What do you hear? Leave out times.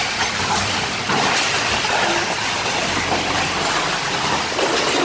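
Workshop noise in a car-dismantling plant: a steady hiss with scattered knocks from the work going on.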